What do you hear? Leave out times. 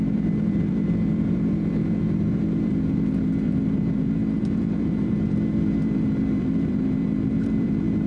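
Cabin noise of a Boeing 767-300 airliner's turbofan engines at climb power shortly after takeoff: a steady low hum with a thin, steady high whine on top.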